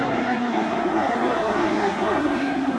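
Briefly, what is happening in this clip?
Several dwarf race cars' motorcycle engines running together around a dirt oval, their pitches sliding slowly up and down as the cars lap, with crowd chatter underneath.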